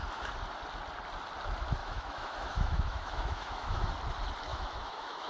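Fast-flowing river water rushing steadily below a footbridge, with a few low rumbles on the microphone, the strongest about two and a half seconds in.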